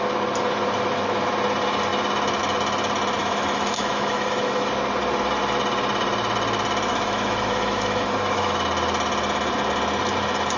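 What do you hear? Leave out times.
Steady mechanical hum of the space heaters running in the garage, with a few sharp metallic clicks from vise-grip locking pliers being clamped onto the engine crankshaft's counterweights.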